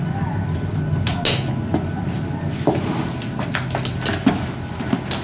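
Metal lead-rope snap clinking against a horse's halter hardware as it is unclipped, with one sharp click about a second in. Lighter clicks, clinks and footsteps on the barn floor follow.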